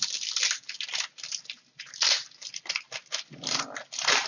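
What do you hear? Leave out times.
Foil wrapper of a 2015-16 Upper Deck SP Game Used hockey card pack crinkling and tearing as it is opened by hand, in irregular crackly bursts.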